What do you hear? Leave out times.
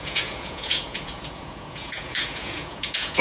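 Small sharp plastic clicks and crackles, irregularly spaced, from fingers working a handheld TV remote with a built-in keyboard.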